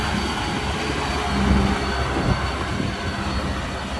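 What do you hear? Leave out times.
Kubota M6040 tractor's four-cylinder diesel engine running steadily under load as it pulls a disc plow through a field.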